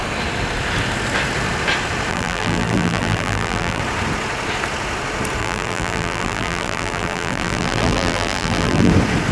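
Wind rumbling on the microphone over road traffic, with a car driving past and swelling louder near the end.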